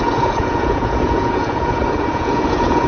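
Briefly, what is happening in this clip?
BNSF GE C44-9W diesel locomotive running at speed alongside, a steady rumble with a steady high whine over it, mixed with road and wind noise from the pacing vehicle.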